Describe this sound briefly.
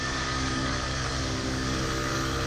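Yamaha MT-15's single-cylinder engine running at speed through a series of bends, with wind rushing over the camera microphone.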